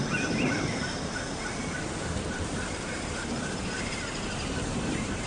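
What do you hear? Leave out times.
Nature ambience: a steady hiss with many short bird calls repeating over it.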